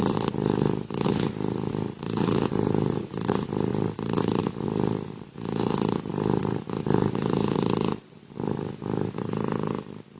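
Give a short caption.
Domestic cat purring noisily while being stroked, the purr swelling and easing in even pulses with each breath.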